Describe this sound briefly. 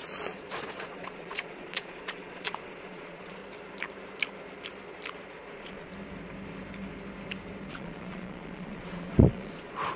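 Someone eating instant noodles close to the microphone.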